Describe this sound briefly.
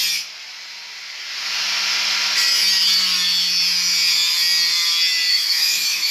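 Angle grinder with a cutting disc cutting through a metal pipe, the cut easing off several times as the disc lifts and spins free.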